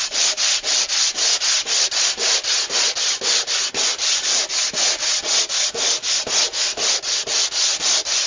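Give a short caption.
Sandpaper rubbed back and forth in quick, even strokes, a steady scratchy hiss.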